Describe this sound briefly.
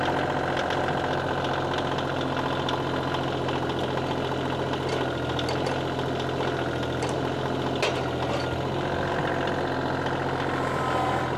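Kioti CK2510 compact tractor's three-cylinder diesel engine idling steadily.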